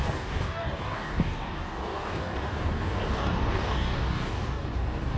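Street traffic noise: a steady rumble and hiss of passing road vehicles, swelling a little in the second half.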